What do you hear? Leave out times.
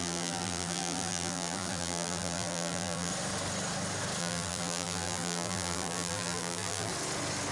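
Craftsman riding lawn mower running steadily with its blades engaged, chopping and mulching a thick layer of dry fallen leaves: a constant engine drone under a hissing shred of leaves.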